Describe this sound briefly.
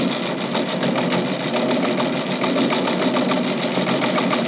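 Teleprinter printing.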